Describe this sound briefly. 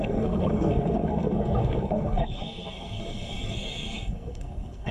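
Scuba diver breathing through a regulator underwater.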